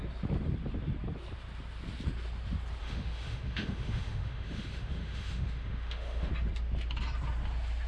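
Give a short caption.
Wind rumbling on the microphone aboard a boat, a steady low buffeting with a noise haze of wind and water over it.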